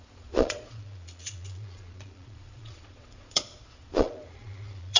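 Raw pork rib pieces dropped one at a time into an aluminium pressure cooker: two dull thuds about three and a half seconds apart, with sharp clicks of metal kitchen tongs between them, over a low steady hum.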